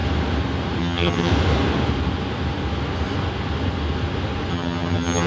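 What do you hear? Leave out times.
Steady low rumble and air hiss inside a Boeing 777 flight deck as it taxis with the engines at idle, with a faint steady hum above it.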